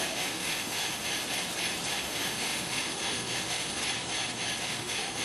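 Model steam-locomotive sound decoder playing its chuff: a steady, even, fast rhythm of hissing exhaust beats. A faint held tone stops under half a second in.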